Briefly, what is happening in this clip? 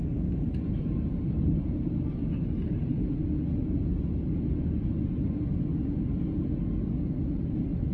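Steady low rumble of an airliner cabin in flight, the engine and airflow noise heard from inside the cabin, with a few faint clicks.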